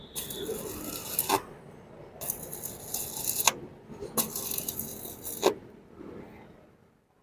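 Stick-welding arc from a Jacpro ARC 200F inverter welder with a 2.5 mm electrode, crackling in three bursts of about a second each. Each burst cuts off sharply as the arc is broken.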